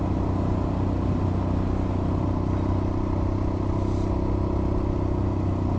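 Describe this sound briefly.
Adventure motorcycle engine running at a steady cruise, with road and wind noise.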